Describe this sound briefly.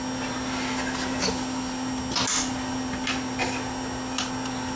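Irregular light clicks and taps of small tools and plastic and metal parts being handled on a cassette deck's transport mechanism.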